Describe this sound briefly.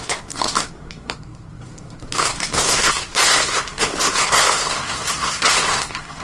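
Plastic wrapping of a sealed box of Prizm football cards and its packs being torn open and crinkled by hand, in irregular bursts with a couple of short pauses.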